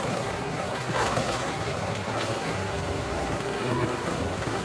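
Engine idling steadily, from the pickup truck waiting with its boat trailer backed into the water, with a couple of brief knocks about a second and two and a half seconds in.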